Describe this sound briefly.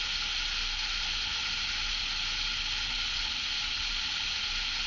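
Volvo FH16 700 truck cruising at steady road speed: a continuous mix of engine, tyre and wind noise with a strong low rumble, unchanged throughout.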